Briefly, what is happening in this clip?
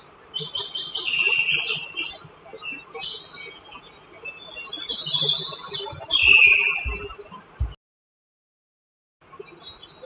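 Small songbirds chirping and twittering, with many short calls in quick succession.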